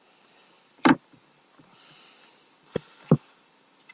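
A man sniffing softly through his nose, broken by four short, sharp sounds. The loudest of these comes about a second in.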